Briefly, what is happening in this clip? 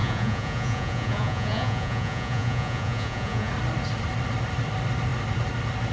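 Steady low machine hum, a constant drone with several even overtones and no change in level.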